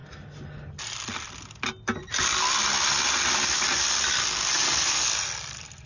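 Cordless electric ratchet running, spinning out a bolt from the brake backing plate on a Commodore's solid rear axle housing. A few short clicks and bursts come first, then a steady run of about three seconds that tails off.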